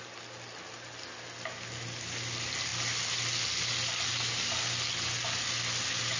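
Ginger-garlic paste frying in hot oil with whole spices. It sizzles faintly at first, then louder from about two seconds in as it is stirred through the oil. A steady low hum runs underneath.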